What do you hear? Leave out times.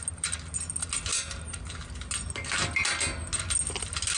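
Keys jangling on a key ring and a string of sharp metal clicks as a key works the newly fitted profile cylinder of a Locinox gate lock, throwing and drawing back the latch, over a steady low rumble.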